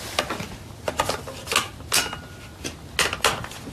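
A run of sharp metallic clicks and clacks as cartridges and the magazine of a Rock River .308 rifle are handled during loading. The loudest click comes about two seconds in, and a close pair follows a little over a second later.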